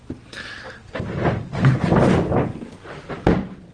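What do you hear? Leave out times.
Cardboard gift box being handled and opened over a paper shopping bag: rustling and scraping.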